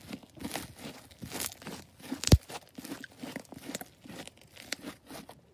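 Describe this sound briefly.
Blue foam slime squeezed and stretched by hand, crackling and popping irregularly.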